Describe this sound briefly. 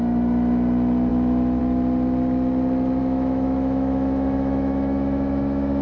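2019 Honda CBR250RR parallel-twin engine through an Akrapovic slip-on muffler, pulling under throttle at highway speed with its pitch slowly rising.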